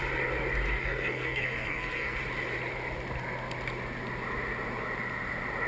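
Water sloshing and splashing around a kayak hull as a hooked largemouth bass is fought and thrashes at the surface beside the boat.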